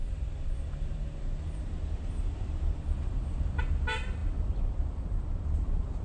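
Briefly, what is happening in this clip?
Car driving.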